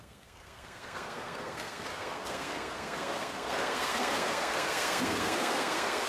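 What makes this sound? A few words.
water splashing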